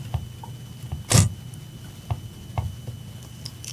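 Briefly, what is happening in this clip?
Scattered sharp clicks and light knocks of small plastic and metal laptop parts being handled as the motherboard is seated back in the chassis, over a faint steady low hum.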